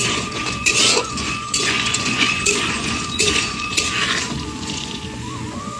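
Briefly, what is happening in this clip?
Metal spatula stirring and scraping frying badi (sun-dried lentil nuggets) in a black iron kadai, with repeated sharp clinks against the pan over a light sizzle of oil.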